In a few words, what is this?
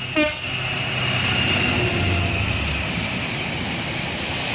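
freight train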